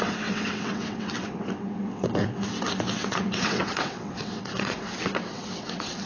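A sheet of colored paper rustling and crackling softly as it is folded and pressed flat by hand, with scattered light crinkles. A faint steady hum lies underneath.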